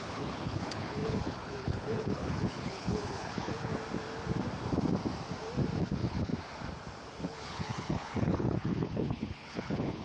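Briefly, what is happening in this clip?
Road and wind noise from a moving car.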